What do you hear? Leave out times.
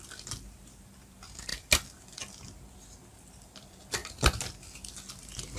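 Dry, crumbly soap being cut and crunched: a string of crisp separate cracks.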